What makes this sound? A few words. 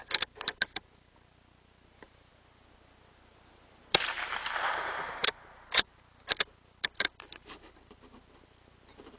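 rifle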